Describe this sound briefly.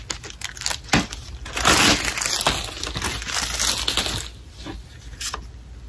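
Packaging of a laptop shell case being torn open and crinkled by hand: irregular rips and rustles.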